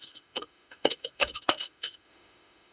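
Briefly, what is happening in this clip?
Scattered clicks and knocks from handling a corded electric hedge trimmer, with no motor hum between them: the trimmer no longer runs at all.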